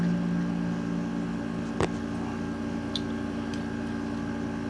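Electric guitar chord left ringing out, its notes sustaining and slowly fading. A single sharp click about two seconds in, with a few faint ticks after.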